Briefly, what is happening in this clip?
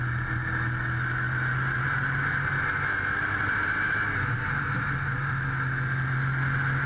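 Modified stock car's engine running hard at racing speed, heard from a camera mounted on the car. The sound is loud and steady, with its pitch rising and falling slightly through the turns.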